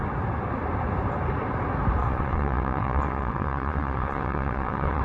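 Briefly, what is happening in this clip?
Steady hum of a distant city heard from high ground, with uneven low rumbling from wind on the microphone.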